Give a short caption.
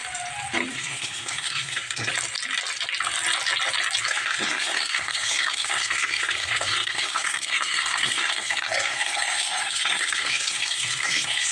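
Sliced onions and chopped garlic sizzling in hot oil in a metal pan, with a metal spatula scraping and stirring across the pan's surface. The sizzle is a steady hiss, broken by many small scrapes and taps.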